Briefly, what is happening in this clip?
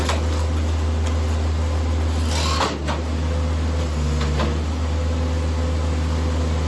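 Compact track loader's diesel engine running steadily under load, driving the hydraulics of a Halverson HWP 120 firewood processor.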